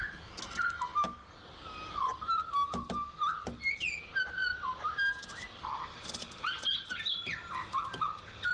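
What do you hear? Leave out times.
Pied butcherbirds singing: a continuous string of clear, flute-like whistled notes that slide up and down in pitch, with more than one bird singing at once.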